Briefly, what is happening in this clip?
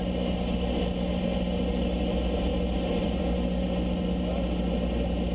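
Piston engine and propeller of a high-wing single-engine light aircraft droning steadily in flight, heard inside the cockpit.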